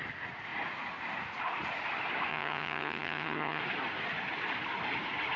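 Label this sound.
jet aircraft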